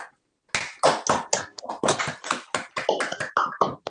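Hand clapping heard over a video-call connection: applause after a talk. It is a run of irregular sharp claps that starts about a second in and thins out near the end.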